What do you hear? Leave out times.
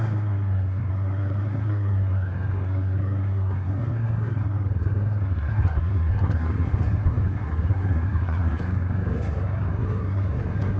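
Off-road UTV engine running steadily with a low hum.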